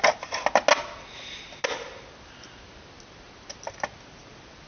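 Sharp knocks and clicks as a brick is set down on top of a 3D-printed plastic mousetrap and handled: a quick cluster at first, a single knock about two seconds in, and two more near the end, with a faint rustle between.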